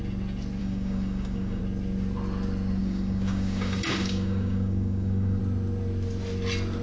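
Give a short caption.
Pieces of copper wire clicking and clattering as they are handled and put into a plastic bucket of vinegar and salt solution.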